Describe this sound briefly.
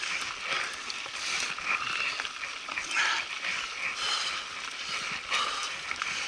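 Mountain bike tyres rolling over a gravel road: a steady crunching hiss of loose stones, with frequent small clicks and rattles from the bike.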